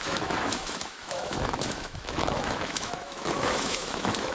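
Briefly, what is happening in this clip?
Footsteps crunching quickly through dry leaves and brush, a steady run of crackles and snaps.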